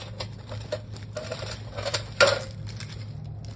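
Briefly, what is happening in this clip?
A tortoise's shell scraping and knocking against a rusty metal stovepipe, with dry leaves crackling and crunching under it as it moves.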